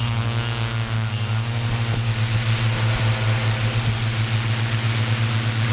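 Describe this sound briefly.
Quadcopter's electric motors and propellers buzzing steadily in flight, heard loud and close from the camera on the quad itself.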